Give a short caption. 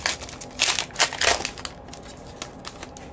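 A hockey card pack's foil wrapper torn open and crinkled by hand.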